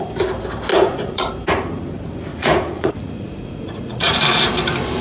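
A string of sharp clicks and knocks spaced irregularly, about six in all, then a short rustling scrape a little before the end, the sounds of hands handling kitchen appliance controls and fittings.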